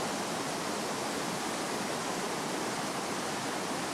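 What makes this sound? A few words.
waterfall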